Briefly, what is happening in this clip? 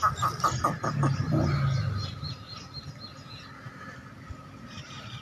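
Animal calls.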